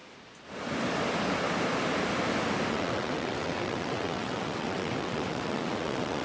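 Steady rushing of water, setting in suddenly about half a second in and holding even.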